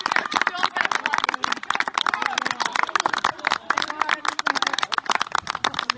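Scattered hand-clapping from a few spectators, many irregular sharp claps a second, mixed with voices calling out as a youth football team celebrates a goal.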